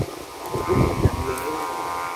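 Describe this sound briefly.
Kite flutes humming steadily overhead as the kites fly: several held notes sound together in an unbroken drone. Wind rumbles unevenly on the microphone underneath.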